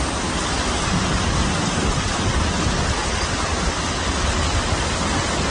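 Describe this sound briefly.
Heavy rain pouring down in a steady hiss.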